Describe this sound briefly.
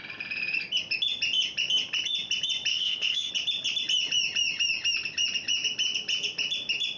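Eurasian oystercatchers calling shrilly: a fast, unbroken run of piping notes.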